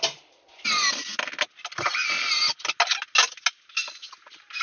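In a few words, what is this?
cordless drill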